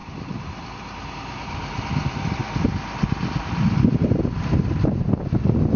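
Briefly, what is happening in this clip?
Diesel engine of a HIAB crane lorry idling.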